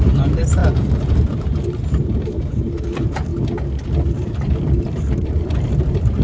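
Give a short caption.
A car driving slowly along rough town streets, heard from inside the cabin: a steady low engine and tyre rumble with scattered small knocks and rattles from the uneven road surface.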